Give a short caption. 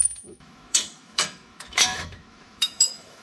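Metal parts clanking and scraping as the old front wheel hub assembly and brake dust shield are worked off the steering knuckle and axle shaft.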